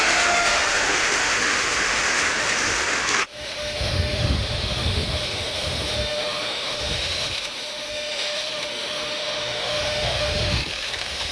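Applause and cheering that cuts off abruptly about three seconds in, followed by a vacuum cleaner running with a steady whine over an uneven low rumble.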